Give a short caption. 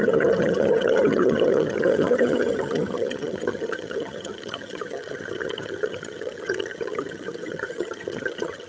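Scuba divers' exhaled regulator bubbles heard underwater, a bubbling rush that swells loud in long stretches and fades between them.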